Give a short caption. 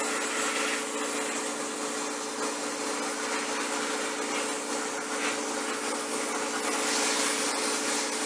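Spraying equipment running.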